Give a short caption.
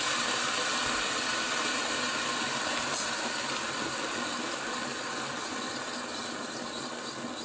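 Homemade ball-bearing motor spinning on current passed through its two ball bearings and shaft, with the washed, ungreased bearings giving a loud, steady rattling whir.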